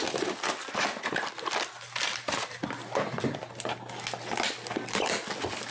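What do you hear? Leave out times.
Plastic wrap and packaging crinkling and tearing as sealed trading-card boxes are handled and opened.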